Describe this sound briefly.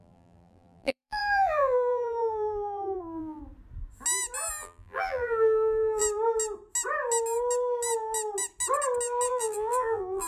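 Husky howling: a string of long howls, the first sliding steeply down in pitch, the later ones wavering up and down.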